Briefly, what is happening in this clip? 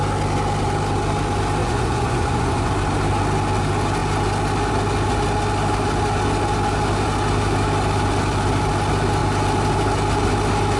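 Tractor-driven wheat thresher running steadily.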